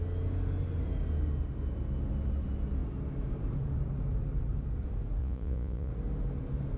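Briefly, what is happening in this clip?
Daihatsu Mira Tocot's small three-cylinder engine and tyres running steadily while driving, a continuous low rumble with a faint engine note that rises and falls a little, and a few faint ticks.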